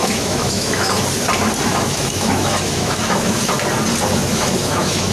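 Food sizzling in steel karahi pans over gas burners, with metal ladles scraping and clattering against the pans as the cooks stir and toss, over a steady rush of burner flames.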